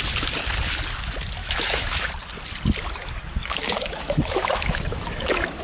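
A hooked fish splashing and thrashing at the water's surface as it is drawn in close, in about four bursts of splashing, over a low wind rumble.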